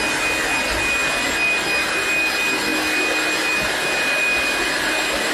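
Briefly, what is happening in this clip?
Trifo Lucy robot vacuum cleaner running across a wooden floor: a steady suction hiss with a constant high-pitched whine.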